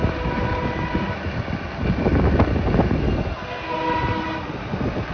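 Street traffic heard from a moving vehicle: a steady road and wind rumble, loudest in the middle, with a vehicle horn sounding twice, once for about a second near the start and again more briefly about four seconds in.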